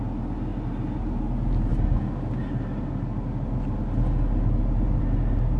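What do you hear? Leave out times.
Ford 6.7-litre Power Stroke V8 turbodiesel idling steadily, heard from inside the cab.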